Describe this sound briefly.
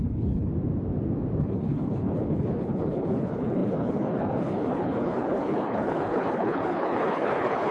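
Audio test signal: a band of noise rising steadily in pitch from deep bass to the highest treble, at an even loudness in both the left and right channels. It is used to check stereo width: the sound should stay distinct at the left and right speakers and the width should not change.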